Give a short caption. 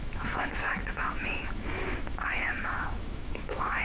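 Only speech: a woman whispering steadily, with crisp hissing s-sounds.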